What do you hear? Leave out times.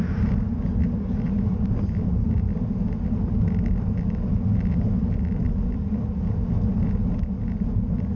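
Steady wind rush on the microphone of a camera mounted on a moving road bicycle, with low road and tyre rumble underneath.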